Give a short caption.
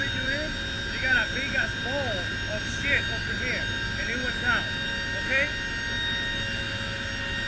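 Four-engine turboprop drone of a C-130J in flight, heard from inside the cargo hold: a steady din with several constant tones that do not change, and a few light knocks.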